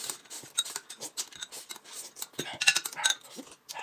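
Two people eating: noodles slurped and chewed, with light clicks and clinks of chopsticks and a spoon against plates and glass cups.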